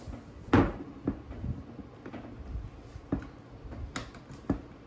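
Plastic trim and control pieces of a Ford F-150 steering wheel clicking and knocking as they are pushed and snapped back into place during reassembly. Several sharp clicks, the loudest about half a second in and a quick pair near the end.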